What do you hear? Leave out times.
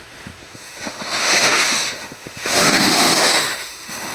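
Snowboard sliding and scraping over slushy early-summer snow.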